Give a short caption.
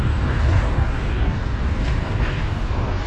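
Steady wind rush on the microphone of a bicycle rider's camera, mixed with the noise of nearby road traffic.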